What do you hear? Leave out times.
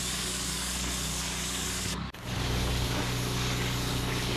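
Pressure washer running: the steady low hum of its motor under the hiss of the lance's water jet blasting brick paving.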